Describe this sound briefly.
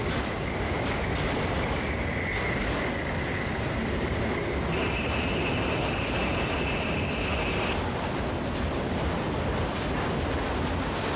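Freight train of autorack cars rolling past at close range: a loud, steady rumble and clatter of wheels on rail.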